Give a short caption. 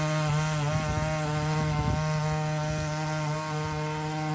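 Neptune NC63 3 HP mini power tiller's small petrol engine running steadily under load as it tills soil.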